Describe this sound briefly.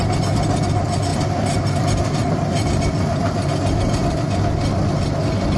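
Small engine of a rail cart (speeder) running steadily as the cart rolls along old railroad track, with a constant rattling from the wheels and frame.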